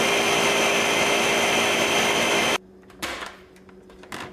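Ninja countertop blender running at full speed, blending frozen strawberries and milk. It cuts off suddenly about three seconds in, followed by a few plastic clicks and knocks as the lid is unlatched from the pitcher.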